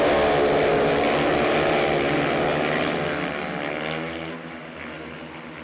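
Several speedway motorcycles, each with a 500 cc single-cylinder methanol engine, racing round the track at full throttle. Their loud engine note dies away from about three seconds in.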